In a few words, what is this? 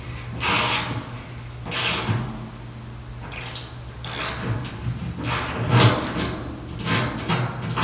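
welding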